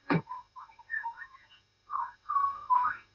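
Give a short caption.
Mostly quiet video-call audio.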